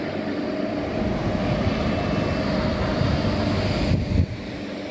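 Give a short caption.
Steady city traffic noise rising from the roads below, with a constant hum underneath and wind buffeting the microphone in several gusts.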